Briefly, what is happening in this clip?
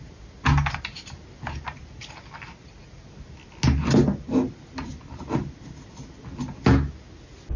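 Hands handling a plastic car phone mount and its packaging: scattered clicks, taps and knocks.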